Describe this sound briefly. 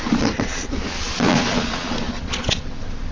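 Irregular plastic clicks and knocks as the lid of a plastic storage tub is handled, over a steady rustling noise.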